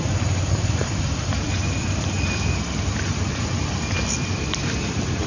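Steady outdoor background noise with a low rumble, and a single sharp click about four and a half seconds in.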